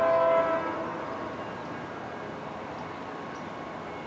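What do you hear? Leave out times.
Freight diesel locomotive's multi-note air horn sounding as the train approaches a grade crossing.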